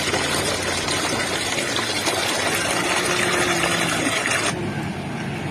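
A stream of water pouring from a pipe into a half-full metal pot, a steady splashing into standing water that cuts off suddenly about four and a half seconds in.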